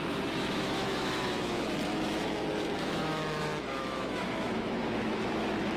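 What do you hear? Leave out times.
Vintage flat-track racing motorcycles running hard around the track, their engine pitch rising and falling.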